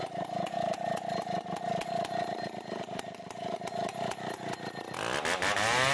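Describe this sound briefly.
Two-stroke chainsaw revved to full throttle in repeated bursts while cutting through undergrowth and saplings. It drops back to a steady idle between cuts.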